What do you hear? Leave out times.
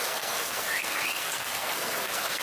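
Steady hiss of rain falling.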